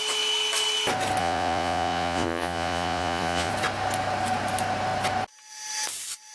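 Steady machine hum of workshop equipment, with one sharp metal clank a little before halfway as steel parts and magnetic welding squares are set on the steel plate. The hum cuts off abruptly about two-thirds of the way through and comes back in short swells.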